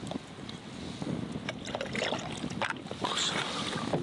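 Whisky poured from a large bottle into a tall glass packed with ice, the liquid splashing and gurgling over the ice, with a campfire crackling in sharp, irregular pops.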